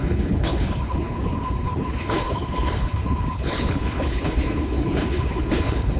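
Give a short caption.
R143 subway train rolling slowly past on elevated track, its wheels clacking at irregular intervals over rail joints, with a steady high whine over a low rumble.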